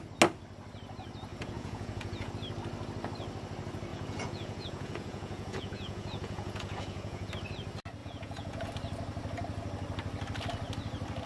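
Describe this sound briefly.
Hand-tool strikes on bamboo: sharp knocks in quick runs of about four, plus scattered single knocks, over a steady low hum.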